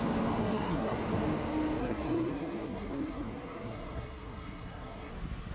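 Kintetsu 30000 series Vista EX limited express passing through the station, its wheels on the rails making a rumble that fades as the last car draws away, with a low steady hum about one and a half to two and a half seconds in.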